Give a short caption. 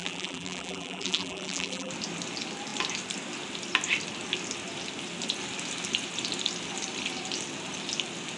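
Fish-roe fritters deep-frying in a pan of hot oil.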